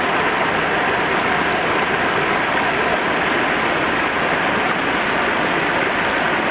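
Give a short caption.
River water spilling over a low weir and rushing through shallow rapids: a steady, even rush of flowing water.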